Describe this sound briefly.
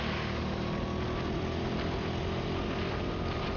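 Onboard sound of a racing go-kart at speed.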